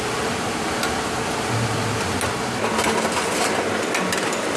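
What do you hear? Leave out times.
Oil sizzling in a wok as sweet potato balls deep-fry, with scattered sharp metal clicks of a slotted ladle against the wok and tray.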